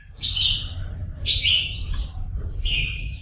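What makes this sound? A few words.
bulbul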